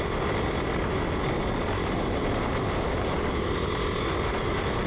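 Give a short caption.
Motorcycle engine running steadily while riding along a road, a constant engine note over dense low rumble and rushing noise.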